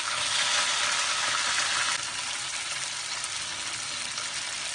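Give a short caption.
Raw chicken pieces freshly dropped into hot oil in a kadhai, sizzling loudly and steadily.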